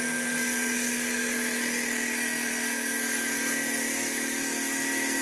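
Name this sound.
hydraulic press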